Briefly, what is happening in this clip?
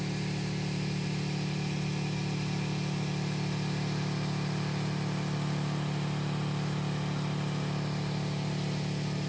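Motorboat engine running steadily at speed, a constant drone that holds the same pitch throughout.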